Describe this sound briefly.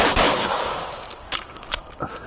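Rapid gunfire.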